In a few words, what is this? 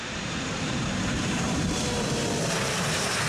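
airplane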